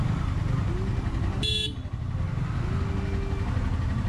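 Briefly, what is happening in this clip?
Motorcycle engine running at low speed in stop-and-go traffic, with vehicle horns honking in short blasts several times.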